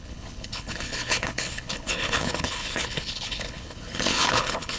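Paper pages of a picture book rustling and crinkling as the book is handled, with a louder rustle and a sharp click near the end as a page is turned.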